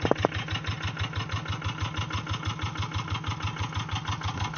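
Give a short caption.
Kubota RD85 single-cylinder diesel engine idling with an even chugging beat after ploughing.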